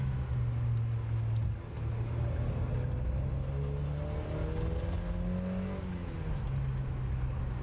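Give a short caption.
Mk1 Mazda MX-5's four-cylinder engine driven hard on track.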